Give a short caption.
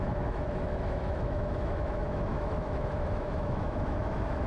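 Steady running noise of a moving road vehicle: a low rumble with a constant hum, unchanging, with no distinct events.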